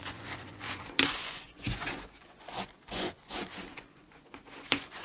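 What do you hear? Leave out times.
Cloth rubbing a finishing compound into a leather cuff, a run of quick, uneven scuffing strokes.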